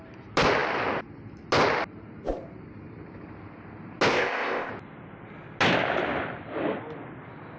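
30 bore (7.62×25 mm Tokarev) pistol fired four times, in two pairs about a second and a half apart, each loud shot followed by a short ringing decay, with a small sharp click after the second shot.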